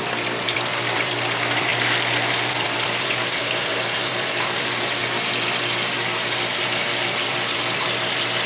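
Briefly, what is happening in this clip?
Chopped tomatoes sizzling and crackling in hot olive oil in a frying pan as they go in by hand. A pot of pasta water boils alongside.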